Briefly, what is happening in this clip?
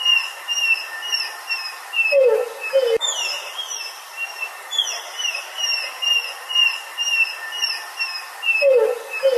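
A looped track of animal-like calls.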